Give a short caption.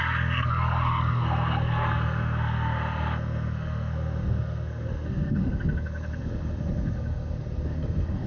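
Cessna 172's piston engine and propeller making a low, steady drone as the plane lands and rolls out, slowly fading as it moves away down the runway.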